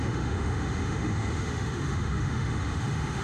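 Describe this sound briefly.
Airbus A321-231's IAE V2500 turbofan engines at takeoff thrust during the takeoff roll.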